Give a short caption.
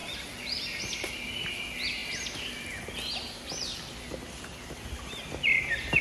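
Forest birds calling: a chorus of repeated high, arching chirps rising and falling in pitch, over a steady high hiss. A few soft knocks are heard among them.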